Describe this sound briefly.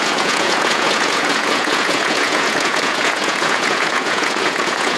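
Crowd applauding.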